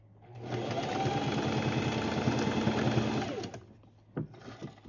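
Singer electric sewing machine stitching at speed for about three seconds, starting about half a second in and winding down to a stop. A single sharp click follows.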